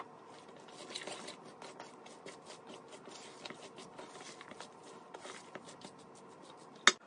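A hand squishing and mixing wet pakora batter with shredded vegetables in a stainless steel bowl, with many small clicks and scrapes. A single sharp click about six and a half seconds in is the loudest sound.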